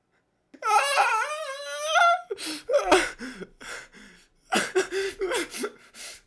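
A young man crying and laughing at once. First comes a long wavering wail, about half a second in, then two runs of short, choppy sob-laughs.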